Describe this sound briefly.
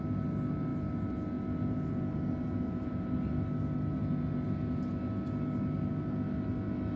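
Airliner jet engines heard from inside the cabin during the climb after takeoff.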